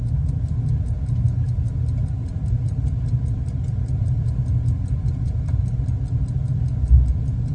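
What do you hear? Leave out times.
23-jewel Hamilton 950E railroad pocket watch ticking in a fast, even rhythm over a low hum.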